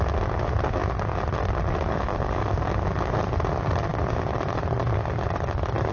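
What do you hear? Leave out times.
Starmine fireworks barrage going off.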